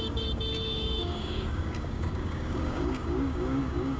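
A vehicle horn honks four times, three short blasts and one longer, over a steady rumble of engines and traffic. A warbling tone rises and falls quickly several times about three seconds in.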